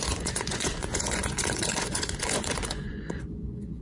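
Foil trading-card pack wrapper crinkling and tearing open in the hands, a dense crackle that stops about three seconds in.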